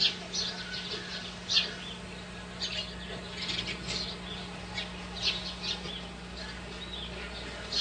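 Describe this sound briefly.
Birds chirping: short, scattered calls of varying pitch, over a steady low hum.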